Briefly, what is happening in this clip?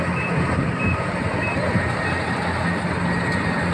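Rice combine harvester's diesel engine running steadily close by, a continuous low hum.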